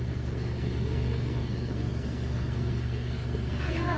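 A steady low hum with faint hiss and no distinct events, with one faint click about half a second in.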